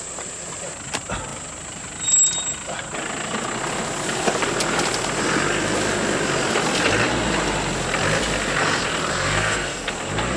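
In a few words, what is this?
vehicle engine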